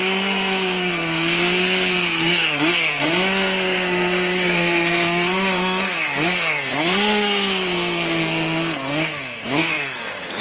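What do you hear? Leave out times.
Two-stroke chainsaw carving into a wooden log. Its engine pitch drops and climbs again over and over as the throttle is eased and opened and the chain bites into the wood, with a few longer stretches held at full speed.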